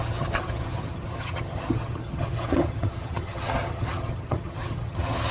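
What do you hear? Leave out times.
Clothing rustling and rubbing as a vest, shirt and tie are tugged and straightened over a tight, inflated belly.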